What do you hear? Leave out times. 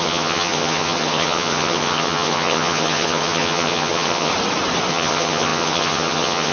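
Steady, even hiss-like rushing noise with no distinct events, tones or rhythm.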